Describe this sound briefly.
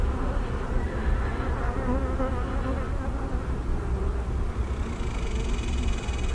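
Steady hum of many honey bees flying around an opened brood chamber during a hive inspection.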